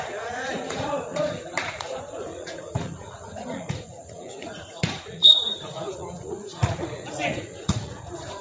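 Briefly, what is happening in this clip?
A volleyball being struck during rallies on an outdoor concrete court.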